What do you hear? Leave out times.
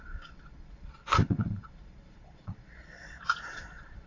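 Plastic housing of a Logitech MX Ergo trackball mouse being pried apart by hand.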